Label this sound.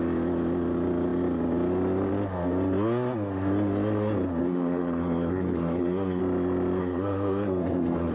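dirt bike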